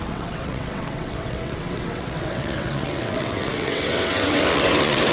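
An engine running steadily, growing louder from about two and a half seconds in.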